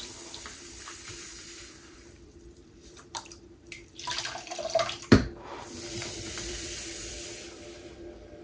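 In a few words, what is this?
water tap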